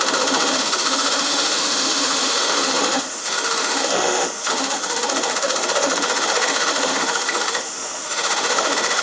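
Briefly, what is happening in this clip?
Shopsmith 520 lathe running while a hand-held turning tool cuts a spinning wooden spindle: a loud, rough scraping with short breaks where the tool is lifted off.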